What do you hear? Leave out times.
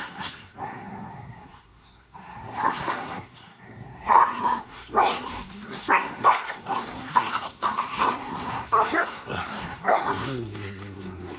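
Two dogs fighting, a pit bull-type and a tan dog, snarling, growling and barking in rapid, irregular bursts throughout.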